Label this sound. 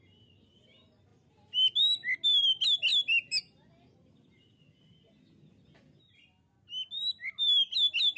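magpie-robin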